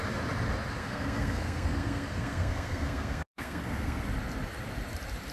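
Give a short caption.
Bombardier Flexity 2 trams running.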